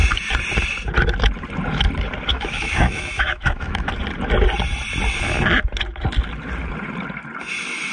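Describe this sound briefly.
Scuba diver breathing through a regulator.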